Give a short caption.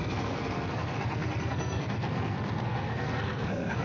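Indian Scout Bobber's V-twin engine.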